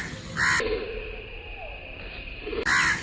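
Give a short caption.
Crow cawing.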